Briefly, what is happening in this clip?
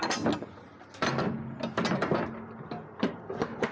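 Rear swing doors of a 53-foot trailer being shut and latched: a series of sharp metal clanks and knocks from the door latches and lock bars as a seal is put on.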